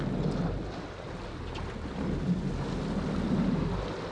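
Sportfishing boat's engine running steadily in gear, with wind buffeting the microphone in low gusts that swell about half a second in and again from about two to four seconds in.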